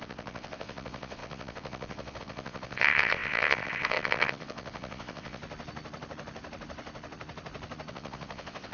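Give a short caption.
A steady motor drone with a fast flutter.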